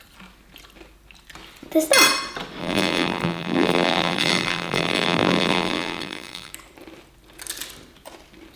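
Metal spoon scraping and clinking on a ceramic plate, with one sharp clink a little before halfway.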